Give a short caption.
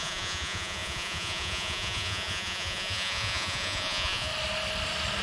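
Electric ducted-fan whine of an E-flite F-16 70 mm RC jet in flight, a steady rushing sound with faint tones that drift slowly in pitch, over a low rumble.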